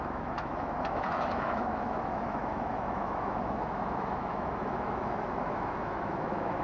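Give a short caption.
Excavator engine running steadily during a house demolition.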